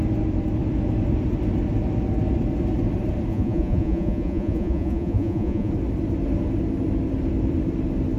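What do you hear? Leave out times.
Steady engine drone and tyre noise inside a moving vehicle's cabin, with a low hum and a higher whine that slowly drops in pitch.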